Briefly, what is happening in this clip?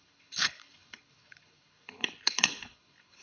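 Several sharp metallic clicks and clinks from the steel parts of a Suzuki Futura steering rack as a steel bush is pushed over the pinion into the rack housing.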